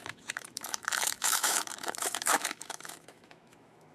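Foil wrapper of a Select hockey card pack being torn open and crumpled, a dense crackling rustle for about two and a half seconds that stops near the end.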